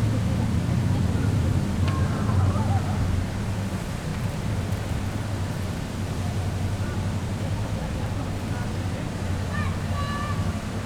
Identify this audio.
Soundscapes > Urban
AMBUrbn Large square and fountain with people in the evening, Malmö, Sweden
Recorded 19:18 13/05/25 A summer evening at the large square “Stora Torget”, where people walk past or sit on benches. Some kids make noise, and bicyclists bike over a manhole cover. There’s a fountain streaming nearby. There’s also a few seagulls and doves calling, as well as the urban ambience. Zoom H5 recorder, track length cut otherwise unedited.